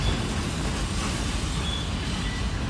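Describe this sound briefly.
Low rumble of a freight train's cars rolling away, fading slowly as the tail of the train recedes.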